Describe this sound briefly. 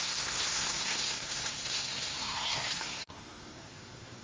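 Water pouring and splashing from a plastic jug into a hot wok of frying mantis shrimp, a steady gushing hiss with small crackles.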